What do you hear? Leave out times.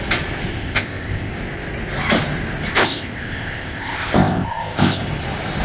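Loaded container flat wagons of a freight train rolling past over a level crossing.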